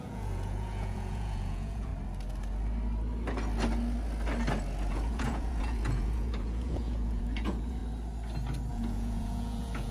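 JCB tracked excavator's diesel engine running steadily under load as it digs, with a hydraulic whine that comes and goes. Sharp clanks and knocks from the bucket working in the mud sound several times.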